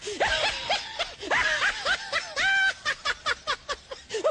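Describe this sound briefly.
High-pitched, squeaky laughter-like calls in quick runs, each rising and falling in pitch, with short pauses between runs.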